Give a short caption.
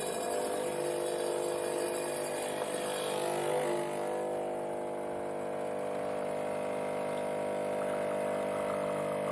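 Home espresso machine's pump running as it pulls a single shot.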